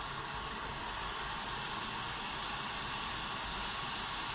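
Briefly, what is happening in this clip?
Automotive paint spray gun hissing steadily with compressed air, over a low steady rumble.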